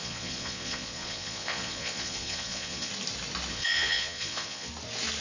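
Bacon sizzling in a hot nonstick wok, with a wooden spatula stirring and scraping as garlic and ginger paste goes in. A few light knocks and one sharp clink about four seconds in.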